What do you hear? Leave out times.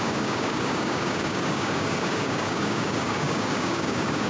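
The Takaragawa, a fast-flowing mountain stream, rushing over rocks in a steady, unbroken flow.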